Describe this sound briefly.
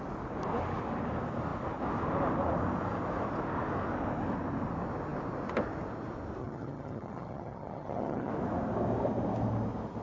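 Steady rumbling noise heard from inside a car cabin, with muffled, indistinct voices in it and two brief sharp clicks.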